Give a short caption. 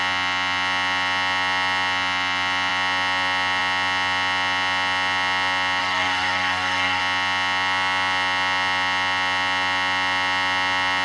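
Electric hair clippers running with a steady, unchanging buzz.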